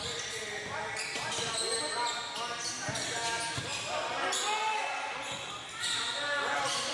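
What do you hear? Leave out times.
A basketball being dribbled on a hardwood gym floor, with repeated bounces, under voices from the court and stands, all echoing in a large gymnasium.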